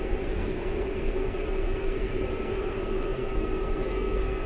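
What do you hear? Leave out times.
Cabin noise of an Ikarus 412 trolleybus under way.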